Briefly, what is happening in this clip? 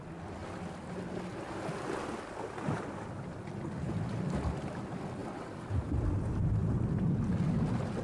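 Sea waves and wind rushing, with slow swells, fading in and out again.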